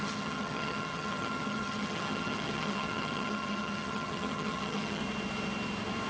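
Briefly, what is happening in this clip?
Rotary-drum garbage truck running steadily while stopped, a constant engine hum with a steady high whine over it.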